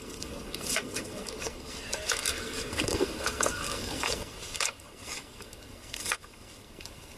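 A knife chopping vegetables on a wooden cutting board: about seven sharp, irregular knocks, roughly a second apart, with a quieter stretch near the end.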